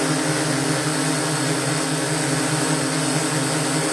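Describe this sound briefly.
DJI S800 hexacopter's six electric motors and propellers in flight: a steady, loud whirring hum made of several held pitches, picked up by the camera carried on the drone itself.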